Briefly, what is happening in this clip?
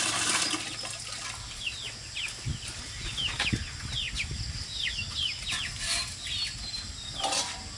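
Chickens clucking and cheeping.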